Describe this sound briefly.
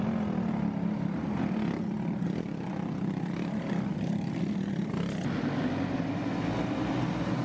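Several winged dirt-track racing karts running their engines together as they roll along the track, a loud steady drone.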